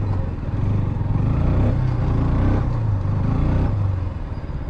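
Motorcycle engine running under way, its note rising and falling with the throttle over the middle few seconds.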